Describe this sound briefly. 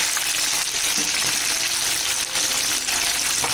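Marinated chicken pieces deep-frying in hot oil in a pan.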